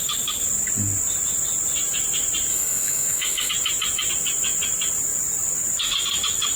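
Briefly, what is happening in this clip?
Steady high insect drone.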